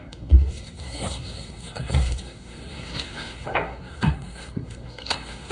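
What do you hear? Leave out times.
A large hardcover picture book being set down on a wooden table and opened: several dull knocks of the book and hands against the tabletop.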